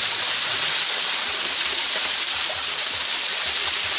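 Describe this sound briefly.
Steady, unbroken rushing of flowing river water.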